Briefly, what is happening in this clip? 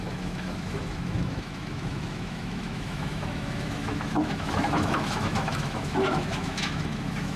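Caterpillar hydraulic excavator's diesel engine running steadily.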